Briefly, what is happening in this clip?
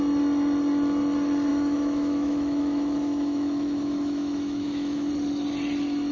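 WS-L1530S CNC wood lathe turning a wooden spindle: a steady machine hum with one strong, unbroken tone, and the rushing noise of the cutting tool shaving the spinning wood, swelling and easing a little as the cut moves along the profile.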